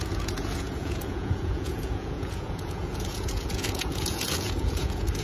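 Clear plastic packaging bags crinkling and rustling as a pair of children's sandals is slipped into one, busiest in the second half. Under it runs a steady low rumble.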